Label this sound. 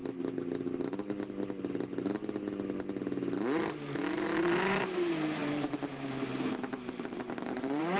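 snowmobile engine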